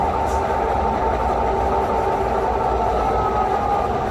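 Model diesel locomotive's sound system giving a steady diesel engine rumble with a constant hum.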